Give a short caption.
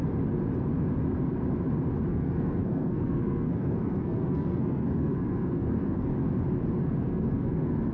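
Steady cabin noise of a Boeing 737 MAX 8 airliner in flight, heard from a window seat: an even, low rush of airflow and its CFM LEAP-1B turbofan engines, with a faint steady hum above it.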